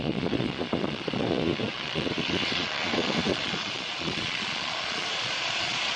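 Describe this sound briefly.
Airbus A320-family jetliner's engines running as it rolls along the runway, a steady jet rush overlaid with uneven gusty buffeting from wind on the microphone.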